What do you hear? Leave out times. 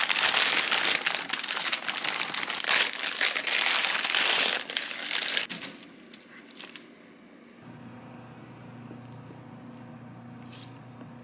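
A run of kitchen sounds.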